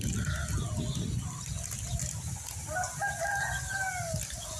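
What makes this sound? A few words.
rooster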